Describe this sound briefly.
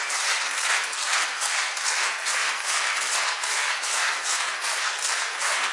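Large audience applauding.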